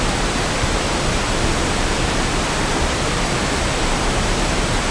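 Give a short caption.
Steady hiss of a camera's recording noise.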